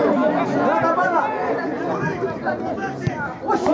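Several voices talking and calling out over one another, the chatter of people watching or playing a football match.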